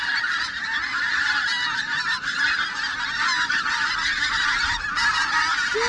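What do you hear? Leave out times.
A large flock of pink-footed geese calling overhead, a dense chorus of honks that grows louder as the birds come in low.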